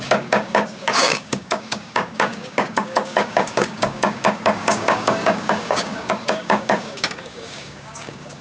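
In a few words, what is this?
knife chopping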